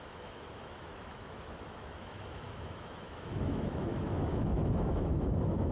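Thunder in a steady rushing storm: about three and a half seconds in, a deep roll of thunder breaks in suddenly and keeps rumbling louder to the end.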